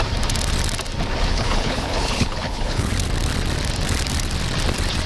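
Steady low rumble of a Mahindra XUV500 driving over a rough gravel road, heard from inside the cabin, with frequent small clicks and rattles from stones and loose fittings.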